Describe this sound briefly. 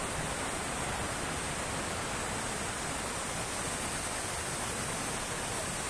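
Aluminium pressure cooker whistling on a gas burner: a loud, steady hiss of steam venting from under the whistle weight, the sign that the cooker has come up to pressure.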